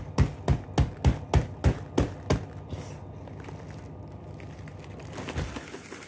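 Rapid, even knocking: about ten sharp strikes at three to four a second, which stop about two seconds in. A crackling rustle starts near the end.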